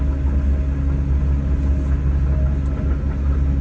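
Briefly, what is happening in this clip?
Steady low engine rumble heard from inside a vehicle's cabin, mixing the vehicle's own engine with a Case crawler excavator travelling ahead on its tracks, swelling and easing in loudness.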